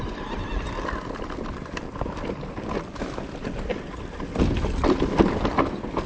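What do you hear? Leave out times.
Mountain bike riding down a rough, rocky trail: tyres bumping and clattering irregularly over stones and the bike rattling, with wind rumbling on the microphone.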